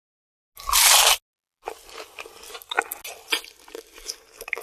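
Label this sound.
chewing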